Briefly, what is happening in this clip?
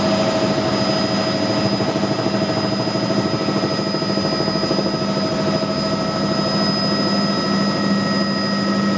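Helicopter in flight heard from inside the cabin: a steady, loud drone of engine and rotor, with a low hum and several higher held whining tones over a rushing noise.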